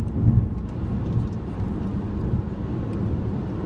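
Steady low rumble of tyre and engine noise from inside a car's cabin while driving on a highway.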